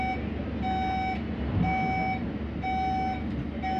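Monorail door-closing warning beeps: a steady high-pitched beep repeating about once a second, each about half a second long, five times, over a steady low hum.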